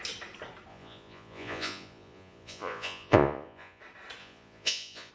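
Close-up eating sounds from fufu with okra soup eaten by hand: a run of short, wet lip smacks and finger-licking, with a louder thump about three seconds in.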